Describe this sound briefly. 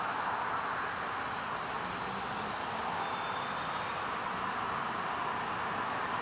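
Steady road-traffic noise from cars and buses on a busy city street.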